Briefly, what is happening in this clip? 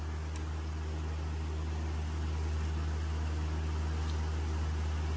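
A steady low mechanical hum over a hiss, slowly growing louder.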